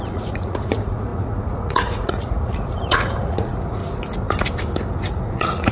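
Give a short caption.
Pickleball rally: sharp pops of paddles striking the hollow plastic ball, mixed with its bounces on the hard court.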